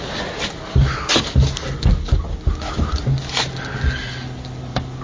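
Scattered knocks and clicks of a handheld moisture meter being moved and pressed against wooden roof sheathing. A low steady hum joins about three and a half seconds in.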